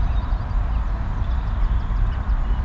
Oxford University Parks, Oxford, UK - distant rush hour
Oxford rush hour, heard from a distant position, in Oxford University Park, amplified.
(Sony D50, Primo EM172)